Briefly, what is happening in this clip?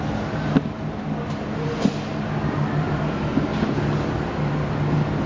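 Steady low machine hum, with a handful of short clicks and scrapes as pliers turn the spring hub of a retractable hose reel to wind up its spring.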